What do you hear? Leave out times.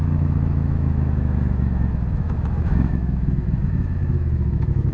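A 2016 Yamaha FZ-07's parallel-twin engine heard from the rider's seat while riding.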